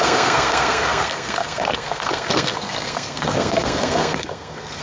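Small sea waves lapping and splashing against a rocky shore, with irregular splashes. About three-quarters of the way in it drops suddenly to a quieter, steady wash of water.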